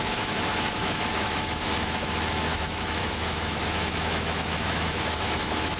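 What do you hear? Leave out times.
Motorboat engine running steadily at towing speed, a constant low hum under the rush of the wake and heavy wind noise on the microphone.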